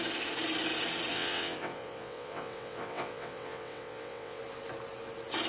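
A 5/16-inch drill bit in a tailstock Jacobs chuck cutting into wood spinning on a lathe at about 525 rpm. The high-pitched cutting noise stops about one and a half seconds in as the bit is backed off, leaving the lathe running with a steady low hum and a few light clicks. The bit cuts again near the end.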